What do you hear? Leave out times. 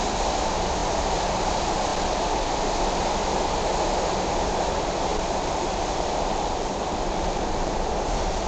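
Steady, loud running noise of a SEPTA Broad Street Line subway train, heard from inside the car as it runs along the track.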